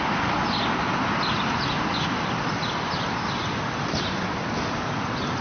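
Birds chirping in short, high, falling notes, a few a second, over a faint steady background hiss, with one sharp click about three and a half seconds in.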